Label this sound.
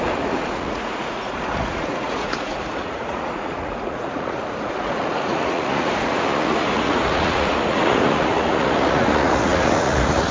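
sea waves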